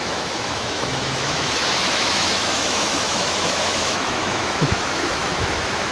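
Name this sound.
waterfall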